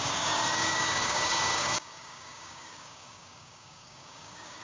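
Three-stage vacuum-motor blower running on high, a loud rush of air with a steady whine, forcing air through the pellet burner to blow out the burning charcoal. The rush drops off abruptly about two seconds in, leaving a quieter whine.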